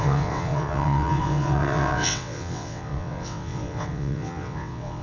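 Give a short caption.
Small clicks and taps of a screwdriver and wires being worked into the capacitor terminals of an electric motor's terminal box.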